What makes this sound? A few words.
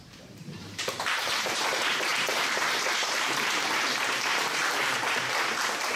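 audience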